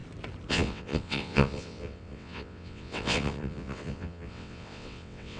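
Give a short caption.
Handling noise.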